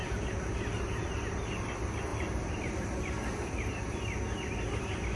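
Steady hum of honey bees around an opened hive, with rapid short chirps running through it.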